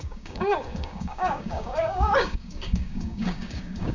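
A person's high-pitched, wordless vocal sounds that glide up and down in pitch, twice, over low rumbles and knocks from a handheld camera being moved.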